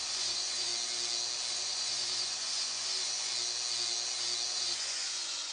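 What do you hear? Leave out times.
Electric grinder fitted with a twisted-knot steel wire wheel, running steadily against a steel chainsaw guide bar and scouring off its old surface down to bare metal.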